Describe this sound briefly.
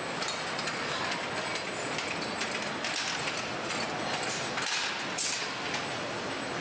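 Car assembly-line machinery: a steady mechanical din from robots and conveyors, with frequent short clanks and clicks and a faint, steady high whine.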